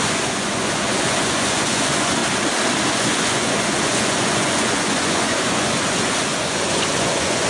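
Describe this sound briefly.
Whitewater river rapids rushing steadily: the constant churn of a standing wave and the surrounding white water.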